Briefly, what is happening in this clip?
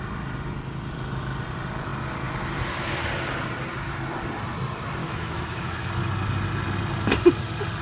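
Road traffic: a steady low hum of car engines.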